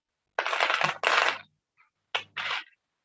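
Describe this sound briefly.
A few short bursts of rattling and rustling, like small toy pieces being handled and shuffled in a box, cut off abruptly between bursts by video-call audio.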